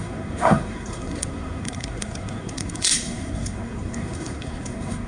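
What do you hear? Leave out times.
Plastic and metal parts of a Beyblade spinning top clicking and knocking as it is handled by gloved hands.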